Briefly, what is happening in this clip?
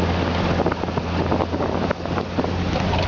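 A 4x4 truck's engine running steadily at low speed on a snowy road, heard from the vehicle with wind on the microphone.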